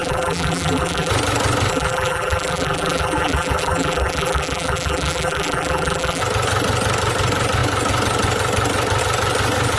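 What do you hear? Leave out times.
Tractor diesel engine idling steadily with an even low chug.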